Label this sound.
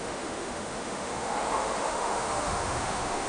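noise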